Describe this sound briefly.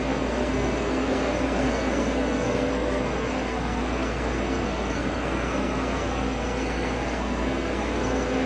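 A steady mechanical drone with a constant low hum and a faint higher tone that wavers slowly up and down in pitch.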